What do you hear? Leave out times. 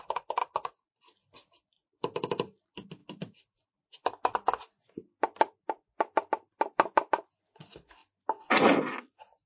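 Metal spatulas working on the steel cold plate of a rolled-ice-cream station.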